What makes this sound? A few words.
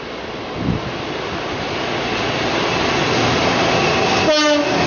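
freight train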